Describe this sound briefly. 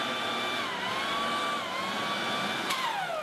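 Corded electric garden leaf vacuum running in suction mode with a steady high whine.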